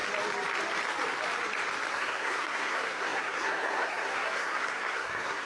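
Steady applause from the deputies in a legislative chamber, a dense even clapping with a few voices faintly mixed in.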